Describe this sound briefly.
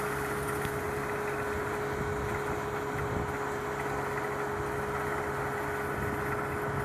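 Water bore drilling rig running steadily: its engine and air compressor make an even drone with a constant whine, while compressed air blows water and rock dust out of the discharge pipe.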